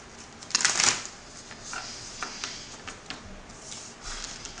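A deck of tarot cards being shuffled by hand: a loud rush of cards about a second in, then scattered lighter card clicks and taps.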